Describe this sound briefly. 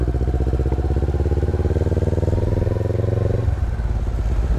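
Motorcycle engine pulling away and accelerating.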